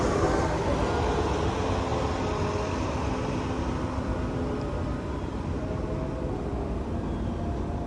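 Road traffic rumble with a motor vehicle's engine hum whose pitch drifts slowly down as it gradually fades.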